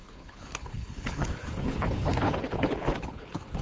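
Mountain bike riding down a rough dirt singletrack: tyre rumble and crunch on dirt with the frame and drivetrain rattling over bumps, getting louder as the bike picks up speed.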